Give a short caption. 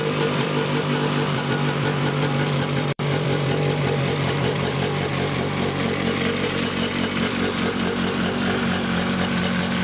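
1972 Ski-Zoom Rebel snowmobile's small two-stroke engine running steadily at a fast idle.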